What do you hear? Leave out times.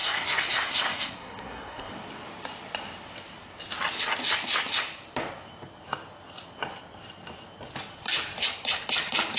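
Wire whisk beating a thick cake batter of butter, sugar, eggs and flour in a mixing bowl by hand.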